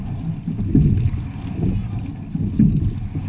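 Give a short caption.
A sculling quad moving through the water.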